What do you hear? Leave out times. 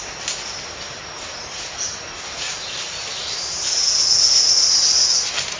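Insect trilling on one high pitch.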